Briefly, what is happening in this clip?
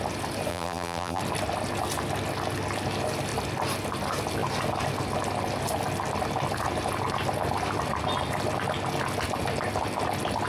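Chicken curry bubbling at a steady boil in an aluminium pressure-cooker pot, a dense crackle of popping bubbles.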